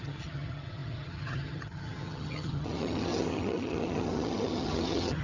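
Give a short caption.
Steady low road and engine rumble inside a moving passenger van's cabin, with faint voices.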